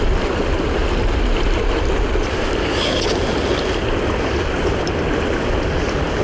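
Fast, shallow river current rushing steadily over rocks, with a brief swish about two and a half seconds in.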